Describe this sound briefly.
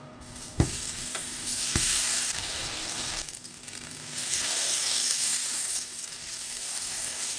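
Hamburg steak patties sizzling in hot oil in a frying pan, a loud hiss that swells and dips with two short lulls.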